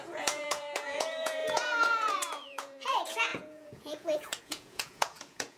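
A small group clapping by hand, thick at first and thinning out over the last couple of seconds, with voices over it.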